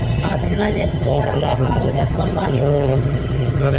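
Motor scooter engine idling with a steady, even pulse, under voices talking.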